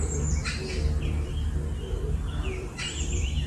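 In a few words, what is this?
bird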